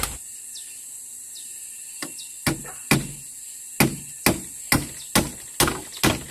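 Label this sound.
hammering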